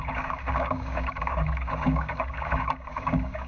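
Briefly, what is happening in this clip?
Water splashing and lapping steadily against the hull of a small sailing dory, with a deep rumble of wind on the microphone and irregular short splashes throughout.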